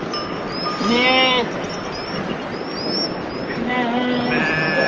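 Bleating from a grazing flock of sheep and goats: two calls, about a second in and again around four seconds in. Short high bird chirps repeat throughout.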